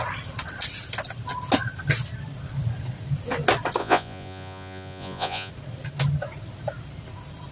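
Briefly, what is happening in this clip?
Irregular sharp clicks and taps of a plastic laptop bottom cover being pressed and snapped back into place, with a metal screwdriver knocking against the case.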